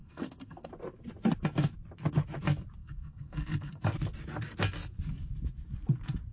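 Knife chopping baitfish into chunks on a cutting board, irregular knocks and taps.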